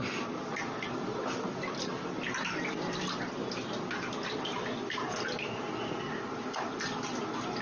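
Light drips and small splashes of bathwater in a plastic baby tub as hands wash a baby.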